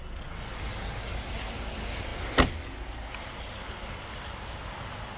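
A car door, on a 2020 Hyundai Elantra, shut once with a sharp knock about two and a half seconds in, over a steady low rumble.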